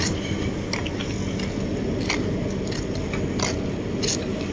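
Footsteps on gritty asphalt: a few soft, irregular crunches over a low steady hum.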